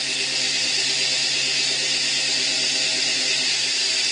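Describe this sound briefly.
Classic Ford Bronco engine idling steadily.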